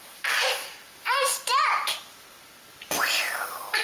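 A toddler's voice: two short, high-pitched calls that rise and fall about a second in, between breathy bursts, with a longer breathy noise near three seconds.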